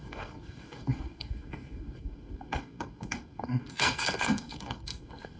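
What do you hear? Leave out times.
Plastic shrink wrap being torn and crumpled off a Blu-ray case: irregular crinkling and rustling, with a few louder tearing bursts.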